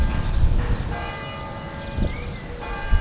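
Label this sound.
church bell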